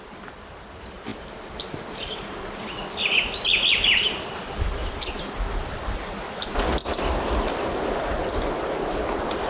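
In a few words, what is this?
birds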